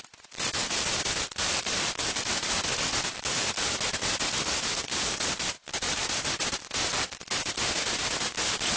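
Angle grinder fitted with a wire brush wheel scouring forge scale off a steel ground anchor, a steady scratchy hiss full of fine crackle that drops out briefly twice.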